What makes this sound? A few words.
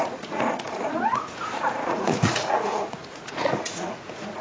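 puppy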